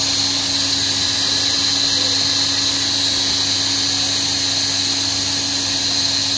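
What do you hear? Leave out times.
Hand-held hot-air plastic welding gun running steadily: its blower whirs with a constant hum and hot air hisses from the speed-welding nozzle as plastic filler rod is welded into a duct seam.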